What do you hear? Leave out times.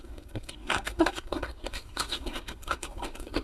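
Close-miked chewing of food.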